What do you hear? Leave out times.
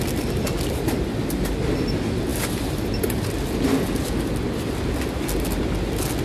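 Steady low rumble of warehouse conveyor machinery, with a few short clicks and rustles from mailers and a handheld scanner being handled.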